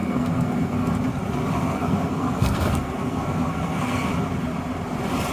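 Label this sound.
car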